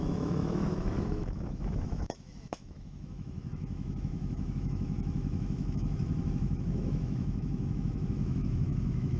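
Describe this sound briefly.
Sport motorcycle engine heard from the rider's own bike, its revs rising and falling again and again through the gears over wind and road noise.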